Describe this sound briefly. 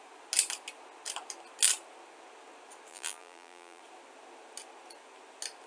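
Chrome plating being scraped off the edges of a chrome-plated plastic model part: many short, irregular scrapes.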